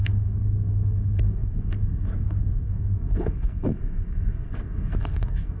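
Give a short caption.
Workshop background noise: a low steady hum with a scattering of short light clicks and knocks.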